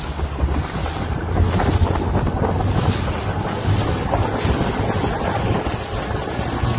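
Wind buffeting the microphone over the rush and slap of choppy sea water around a moving boat, with a steady low rumble underneath.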